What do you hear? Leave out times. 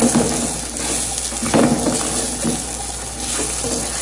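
Rice sizzling in hot oil in an aluminium pan while being stirred with a plastic spatula.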